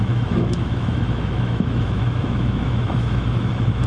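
Steady low hum and background noise of a room heard through podium microphones, with a faint click a little under two seconds in.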